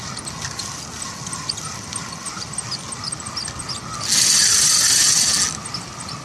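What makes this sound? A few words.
fishing reel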